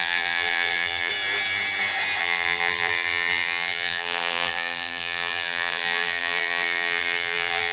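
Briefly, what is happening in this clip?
Electric angle grinder with an abrasive disc grinding a steel sword blank cut from a motorcycle disc brake rotor. It runs as a steady loud grinding.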